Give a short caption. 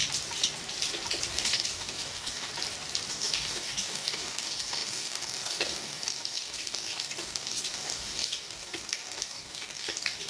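Heavy thunderstorm downpour: a steady hiss of rain with many sharp individual drop hits close by.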